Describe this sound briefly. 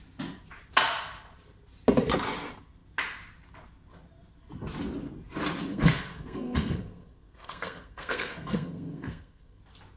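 Irregular knocks, clicks and short scraping clatter of things being handled on a kitchen counter, starting with the lid of a glass jar mug being screwed shut. The sounds come one at a time.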